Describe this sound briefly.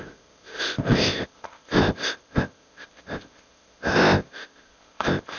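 A person breathing in short, raspy breaths, about nine in an irregular run.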